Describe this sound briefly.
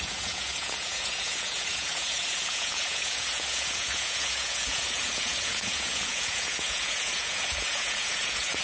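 Rain pattering in woodland, with occasional sharp drips.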